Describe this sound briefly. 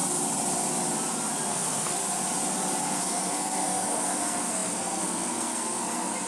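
Automatic car wash tunnel machinery running: spinning cloth brushes and water spray jets, a steady hiss over a machine hum.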